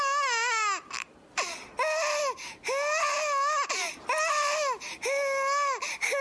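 A high-pitched voice wailing as if crying, in a string of drawn-out sobbing wails. The first is long with a wavering pitch, and the shorter ones after it each drop off at the end.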